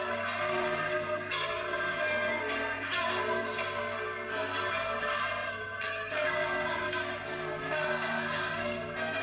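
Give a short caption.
Church bells rung in volteo, the Valencian style in which the bells are swung right over in full circles: several bells strike again and again in a dense, unbroken, overlapping peal.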